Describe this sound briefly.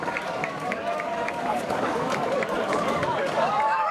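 Footsteps of a large pack of runners on tarmac, a dense run of footfalls going past as the field sets off from a mass start, with voices of runners and spectators talking and shouting throughout.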